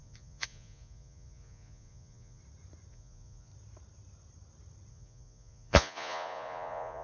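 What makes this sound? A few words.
pistol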